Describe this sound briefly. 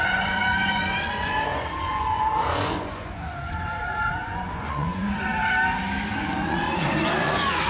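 Car engines revving and accelerating, their pitch rising and falling over a steady low rumble.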